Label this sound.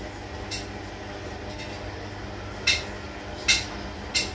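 tongs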